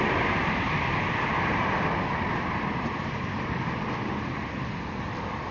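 Steady outdoor rushing noise with no distinct events, gradually growing quieter.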